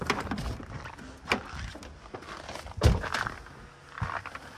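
A Tesla Model 3 door slammed shut hard about halfway through, a heavy thud, with a few smaller knocks and rustles of getting into the car before it. The door shuts like a brick on the frozen car.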